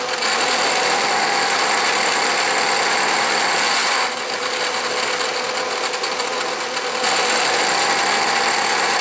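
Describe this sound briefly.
Three-insert 1¾-inch milling cutter head face-milling an angle on a steel vise jaw: a loud, steady cutting noise with a ringing whine.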